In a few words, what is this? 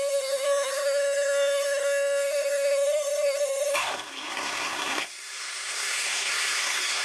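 lawn mower motor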